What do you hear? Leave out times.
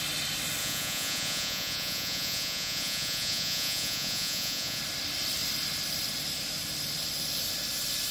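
A radio-controlled scale Alouette II helicopter runs steadily, with engine and rotor noise, as it hovers low and settles onto the grass.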